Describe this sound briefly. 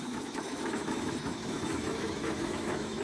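Razor Crazy Cart electric drift kart driving over brick pavers: a steady electric motor hum with its hard wheels rumbling and clicking across the paver joints.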